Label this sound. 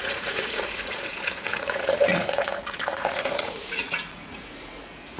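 tap water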